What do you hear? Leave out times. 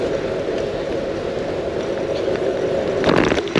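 A bicycle rolling on asphalt, heard from a handlebar-mounted camera: a steady rumble of tyre and wind noise.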